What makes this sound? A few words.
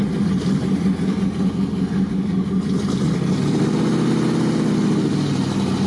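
car engine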